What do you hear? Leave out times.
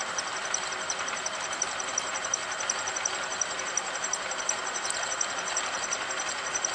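Milling machine running with a long helical end mill cutting into the edge of a metal cam blank as the dividing head slowly turns it under power table feed. A steady machining noise with a thin high whine and light, irregular ticks.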